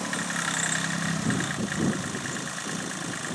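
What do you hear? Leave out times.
ISEKI TU-155 compact tractor's diesel engine running steadily as its front blade pushes soil.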